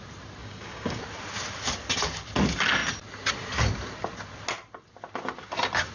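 Knocks and clunks of a STIHL MS211C chainsaw's plastic body being handled and stood upright on a cardboard-covered bench. There are several sharp knocks, and the loudest come about two and a half seconds in.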